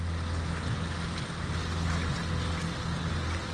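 Shanty boat's motor running steadily with a low hum, under a rushing hiss of wind and water. The sound drops off suddenly just before the end.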